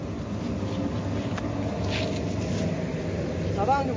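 Puffed-rice (muri) roasting machine running, a steady low mechanical noise with no pauses.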